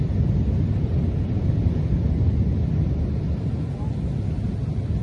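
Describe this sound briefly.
Steady, loud rush of a flash-flood mudflow and rain, with wind buffeting the microphone.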